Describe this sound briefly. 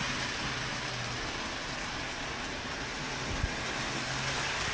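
Lionel Polar Express O-gauge model train running around a loop of track.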